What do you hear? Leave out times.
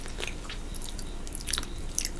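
Close-miked wet mouth sounds from spit painting: rapid, continuous clicking, smacking and licking.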